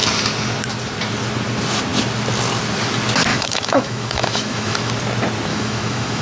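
Steady low hum in a small room, with a sharp click about half a second in and a cluster of clicks and knocks between three and four seconds in: handling noise from a handheld camera being swung around.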